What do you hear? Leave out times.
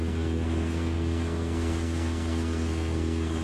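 Small outboard motor on an inflatable dinghy running steadily at speed, with water rushing and spraying past the hull.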